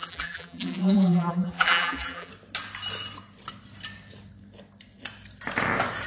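Metal spoons clinking against ceramic bowls as dishes are handled at a meal table, a scatter of light clicks and knocks throughout. A short voice-like hum comes about half a second in.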